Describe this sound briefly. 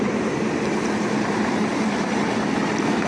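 Automatic wet-wipe folding and packing machine running steadily: a loud, continuous mechanical din of belts, rollers and motors over a constant low hum.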